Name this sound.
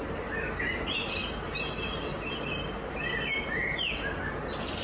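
bird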